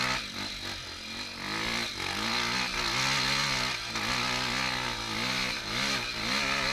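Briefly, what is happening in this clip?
Four-stroke single-cylinder trail motorcycle engine climbing a steep dirt hill, its revs rising and falling again and again as the throttle is worked.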